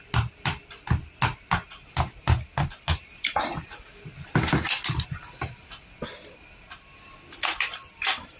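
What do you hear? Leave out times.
Hands handling raw potato sausages in a black roasting pan of water.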